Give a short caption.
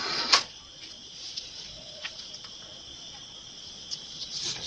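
Crickets chirring steadily in the background.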